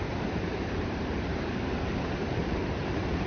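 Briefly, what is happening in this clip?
A fast alpine mountain stream rushing over rocks.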